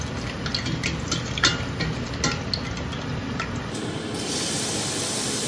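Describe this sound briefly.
Food deep-frying in hot oil in a stainless steel pot: sizzling with many sharp crackling pops.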